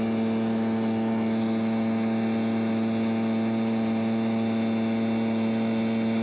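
Stihl gas backpack leaf blower running steadily with its throttle locked, an even engine note over air noise, loud enough to read about 103 dB on a sound meter roughly two feet away.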